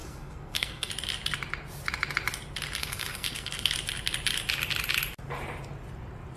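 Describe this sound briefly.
Typing on the Shelby 80 TKL mechanical keyboard.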